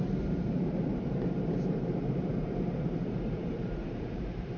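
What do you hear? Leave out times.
Car wash dryer blowers running, a loud, steady rushing drone heard from inside the car as it passes through the drying stage of the tunnel.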